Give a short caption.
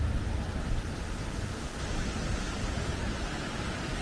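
Wind blowing over the DJI Pocket 2's small built-in microphone: a steady rushing hiss.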